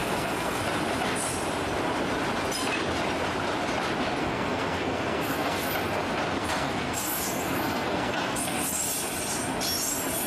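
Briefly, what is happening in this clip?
Freight train of mineral hopper wagons rolling across a steel truss bridge: a loud, continuous clatter and rumble of wheels on rail, with a high wheel squeal breaking through now and then.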